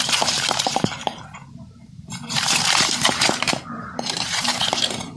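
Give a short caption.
Live climbing perch splashing and flapping in shallow water in a stainless steel bowl, wet slaps with sharp clinks against the metal.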